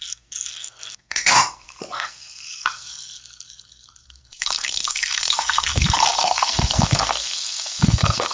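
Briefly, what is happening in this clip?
Close-miked eating sounds: taps and clicks.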